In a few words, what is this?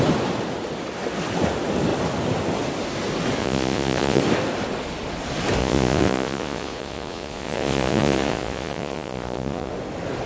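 wind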